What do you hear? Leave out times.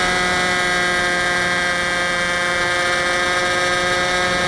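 Onboard sound of an RC plane's electric motor and propeller in flight: a steady, loud whine with a rush of air over the airframe.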